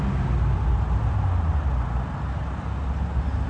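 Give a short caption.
Road traffic: cars driving up the road past the microphone, with tyre noise.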